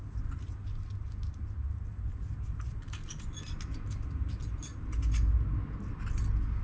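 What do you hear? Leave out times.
Small steel engine parts (a pin, a valve stem and its coil spring) clicking and scraping against each other and against the compressor's valve gear as they are fitted by hand. Irregular light clicks.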